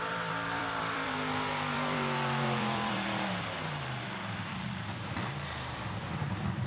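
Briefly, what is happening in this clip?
Mini two-wheel-drive pulling truck's engine at high revs under full load, dragging a weight sled.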